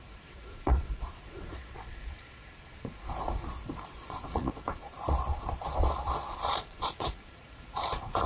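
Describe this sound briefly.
Two graphite pencils scratching and scraping across a large sheet of paper in irregular strokes, with small clicks as the points catch.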